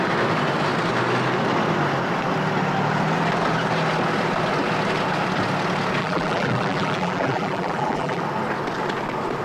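Car engine idling with a low steady hum that fades out about halfway through, over a steady background noise. A few knocks follow, the loudest about six and a half seconds in, just after the driver climbs out with the door open: a car door thudding shut.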